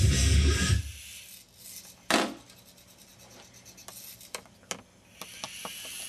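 Small tracked rover robot's drive motors and tracks running on carpet, cutting off about a second in. Then a sharp click and scattered small clicks and rubbing as the robot sits in the corner and scans, with its motors starting again faintly near the end as it turns.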